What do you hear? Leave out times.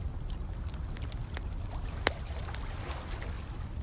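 Fire crackling.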